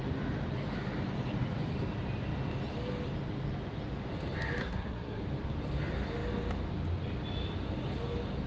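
Steady outdoor background rumble, with short high chirps repeating every second or so over it.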